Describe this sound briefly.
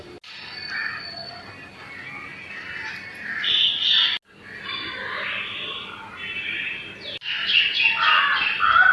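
Birds calling and chirping, with crows cawing among them, in short stretches broken by sudden cuts.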